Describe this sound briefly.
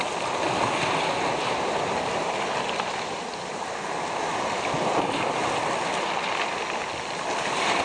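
Small sea waves breaking and washing in foam over a pebble beach, close to the microphone.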